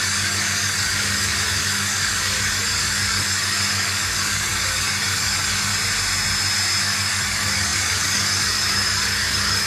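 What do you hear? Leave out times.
Steady rushing hiss with a low hum beneath it and a faint high whine, starting abruptly and holding an even level throughout.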